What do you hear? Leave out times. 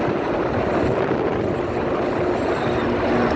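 Kawasaki personal watercraft running under way: a steady engine drone mixed with rushing water, with wind buffeting the microphone.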